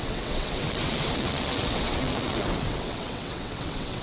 梅石村, Nangan Township - Sound of the waves
In front of the small temple, Sound of the waves